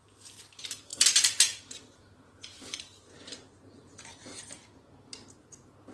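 Handling noises of plastic kitchenware: a brief loud clatter about a second in, then scattered light knocks and scrapes as an orange plastic utensil prods a soaked melon piece in a plastic jug of Pepsi.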